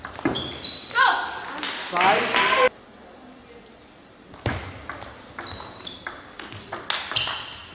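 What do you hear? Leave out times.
Table tennis rallies: the celluloid ball clicking off bats and table in five separate bursts, with voices calling out around the points and quieter pauses between them, echoing in a large hall.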